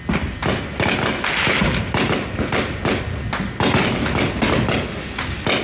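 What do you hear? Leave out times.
Many fireworks going off over a wide area.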